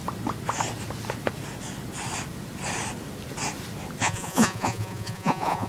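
Close breathing and snuffling with small clicks and rustles, in short breathy puffs, the loudest about four and a half seconds in and again near the end.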